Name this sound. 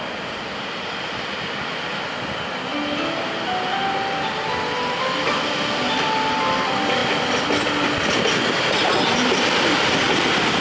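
electric locomotive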